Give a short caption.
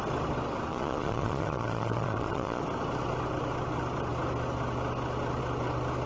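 Military wrecker truck's engine running steadily while its crane is worked, with a strong low hum.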